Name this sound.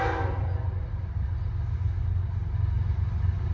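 train horn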